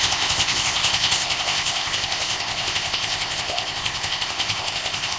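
Band saw cutting machine for hand towel paper running: a steady, high-pitched mechanical noise with a fast, even pulse.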